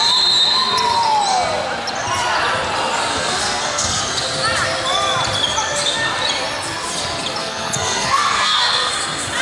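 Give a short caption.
Sounds of a basketball game on a hardwood indoor court: the ball bouncing and thudding on the floor, sneakers squeaking in short chirps several times, and players' voices calling out, all carrying the echo of a large hall.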